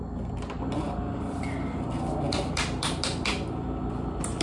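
Keurig single-serve coffee maker being loaded with a pod and started: a run of sharp plastic clicks and snaps about halfway through and again near the end, over a low steady hum.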